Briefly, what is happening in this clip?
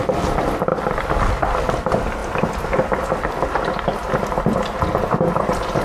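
Coated shrimp deep-frying in hot oil in an electric deep fryer: a steady, dense bubbling and crackling.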